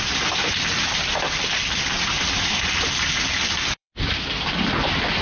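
Heavy rain pouring and splattering onto a paved walkway, steady throughout, with the sound cutting out for a split second a little after three and a half seconds in.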